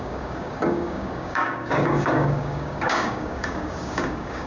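A long pine board handled on a table saw's top, knocking and shifting against the table and fence as it is positioned, with a run of about seven sharp wooden knocks, some ringing briefly.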